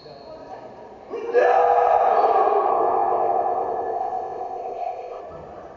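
Players' voices rising suddenly into a shout or cheer about one and a half seconds in, loud for a couple of seconds, then fading, with the echo of a large sports hall.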